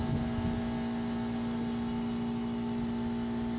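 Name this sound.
steam locomotive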